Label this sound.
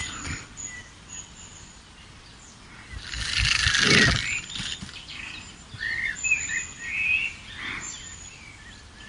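porcupine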